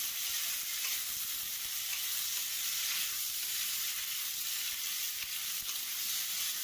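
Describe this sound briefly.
Freshly added raw potato cubes sizzling in hot sunflower oil in a steel kadhai, stirred with a wooden spatula.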